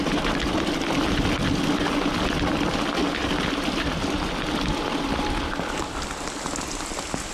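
Heavy rain falling, with many sharp drops ticking close to the microphone, over the noise of a mountain bike rolling down a wet, muddy track.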